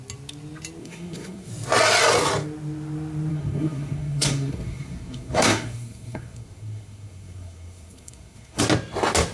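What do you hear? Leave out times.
Aluminium engine crankcase half and tools being handled on a steel workbench.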